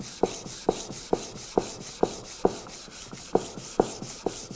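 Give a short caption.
Cast-iron bench plane sole rubbed back and forth on abrasive paper.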